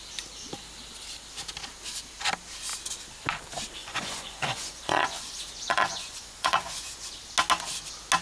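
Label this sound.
knocking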